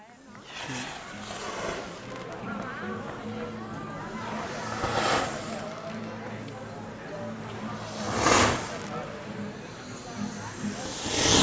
Av. de Castellón, Villafranca del Cid, Castellón, Espanya - Ronda de Sant Antoni 2022
La Ronda de Sant Antoni passa per l'avinguda Castelló. S'escolten els coets dels dimonis i després passa la rondalla i els cantadors de jotes (d'esquerra a dreta).
Castelló / Castellón, Comunitat Valenciana, España, 27 February 2022, ~12:00